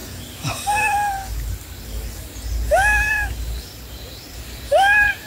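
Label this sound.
cat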